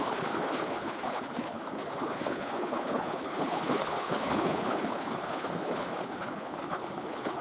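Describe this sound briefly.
Small waves washing and lapping at the shoreline.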